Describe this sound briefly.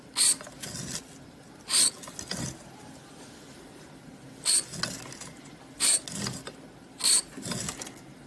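A hand scraping tool cutting grooves into a dark-surfaced metal block, stroke after stroke.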